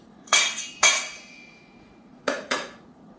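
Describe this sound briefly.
A metal fork scraping and tapping tuna out of a tin can into a stainless steel mixing bowl.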